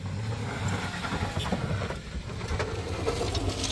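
Small MPV's engine working under load as it climbs a steep dirt-and-gravel slope, with tyres crunching over loose stones and grit. It grows louder about half a second in as the car draws close.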